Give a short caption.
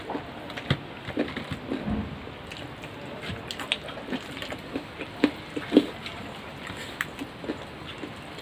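Close-up eating sounds of two people eating noodles and omelette with their hands: chewing and mouth smacks, with irregular small clicks of fingers and food against steel plates.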